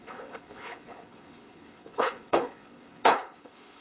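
Dough being worked on a kitchen countertop: a few soft pressing sounds, then three sharp knocks in the second half as the dough and hands hit the counter.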